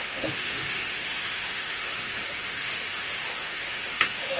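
Onion and spice paste sizzling steadily in hot oil in a kadai, being fried until its raw smell goes, with a small click about four seconds in.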